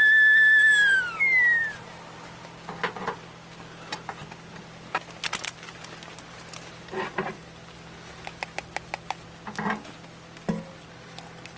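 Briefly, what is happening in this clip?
Aluminium stovetop kettle whistling steadily at the boil.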